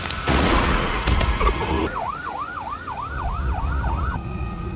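Emergency-vehicle siren in a fast yelp, sweeping up and down about four times a second from about two seconds in until about four seconds in. Before it comes a rush of noise with a few sharp thumps, and after it a low steady hum.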